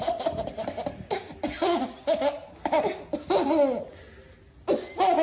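A baby laughing hard: first a quick run of rhythmic laugh pulses, then a string of separate laughing bursts that fall in pitch. There is a short lull about three and a half seconds in, and one more laugh comes near the end.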